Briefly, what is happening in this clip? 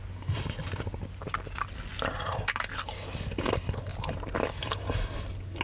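Doritos tortilla chips crunching as they are bitten and chewed, a run of irregular crisp crunches.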